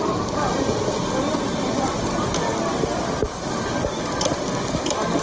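Meat sizzling steadily on a hot barbecue grill, with a few sharp knocks, the loudest about three seconds in.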